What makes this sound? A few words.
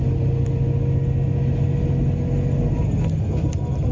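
bus engine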